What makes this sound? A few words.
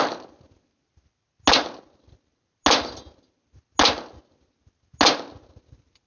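pistol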